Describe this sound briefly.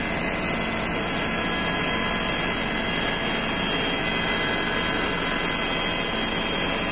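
Aircraft engine noise heard from inside the cabin: a steady, loud rushing drone with constant humming tones that does not change.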